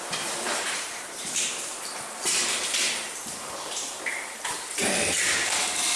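Scattered scuffing footsteps and grit crunching on a debris-covered concrete floor, with an echo from the bare room. Near the end a louder, lower rumble starts.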